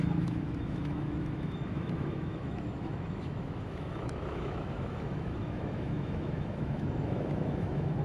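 A steady low mechanical rumble, like a distant engine.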